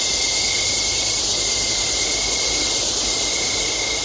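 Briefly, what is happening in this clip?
Insects calling.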